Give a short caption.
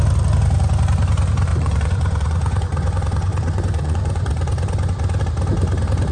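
2006 Harley-Davidson Night Train's fuel-injected 1450 cc V-twin, fitted with a Vance & Hines exhaust, started up.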